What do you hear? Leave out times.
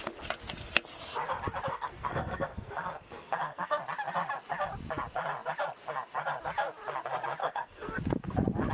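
Farm fowl calling over and over, many short cries one after another.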